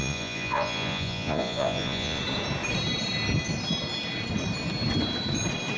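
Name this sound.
wind chime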